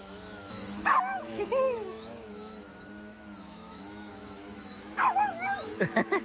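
A dog barking and yipping excitedly: single high yelps about a second in and again about five seconds in, then a quick run of yips near the end. Under them is the steady whine of an electric RC plane's motor held in a hover.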